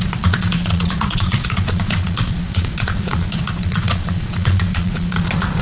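Typing on a computer keyboard: a quick, irregular run of key clicks as a line of code is entered, over a faint steady low hum.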